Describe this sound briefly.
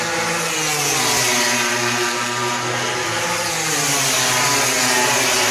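MotoGP racing motorcycles, 1000 cc four-stroke four-cylinder prototypes, screaming past on the track one after another.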